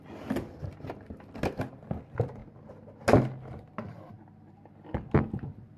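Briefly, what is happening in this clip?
A cardboard box and a metal computer power supply being handled: irregular scrapes and knocks.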